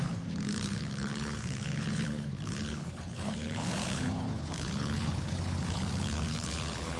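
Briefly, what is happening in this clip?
Several street stock demolition derby cars' engines revving up and down together, their pitches rising and falling over one another.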